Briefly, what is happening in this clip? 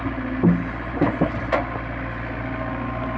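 SDLG crawler excavator's diesel engine running steadily while it digs wet mud. Scattered short, sharp knocks and clanks from the working machine come through the whole time.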